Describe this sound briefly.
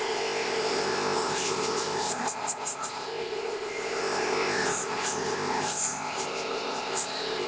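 Dirt Devil Featherlite 12-amp upright vacuum cleaner switched on.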